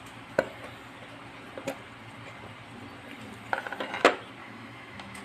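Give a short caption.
Scattered sharp metallic clicks and clinks of a screwdriver and small metal parts on a motorcycle carburetor being taken apart to reach the float needle valve.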